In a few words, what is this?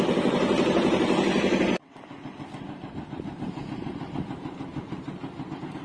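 engine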